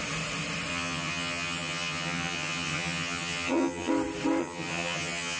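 Whistle of steam locomotive Alco No. 18 sounding a few short blasts about three and a half seconds in, over the steady running noise of the moving train.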